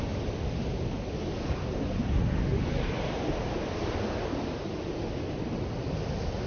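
Waves breaking on a sandy beach, with strong wind buffeting the microphone in a steady low rumble. The surf swells a little louder about two seconds in.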